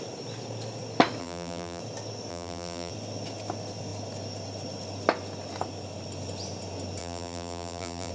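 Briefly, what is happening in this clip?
Stainless steel coffee utensils (a drip filter cup and saucer) clinking as they are handled.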